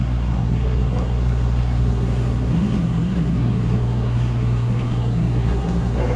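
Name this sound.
truck engine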